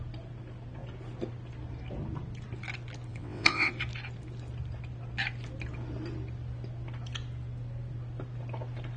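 Metal spoon scraping and clinking against a ceramic plate as rice and bean stew are scooped up, with a few sharp clinks, the loudest a little under four seconds in. A steady low hum runs underneath.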